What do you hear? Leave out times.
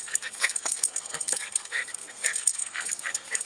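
A small dog playing tug-of-war with a plush toy, making quick, busy play sounds with its breath and mouth amid jostling and rustling, dense and continuous throughout.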